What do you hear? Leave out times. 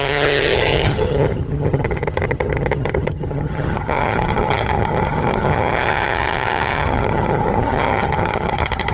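Jaguar F-Type R Coupe's supercharged 5.0-litre V8 and its exhaust.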